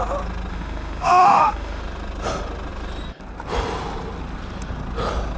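Steady low engine rumble, with two short wavering voice-like cries near the start, the second and louder one about a second in; the sound drops out for an instant about three seconds in.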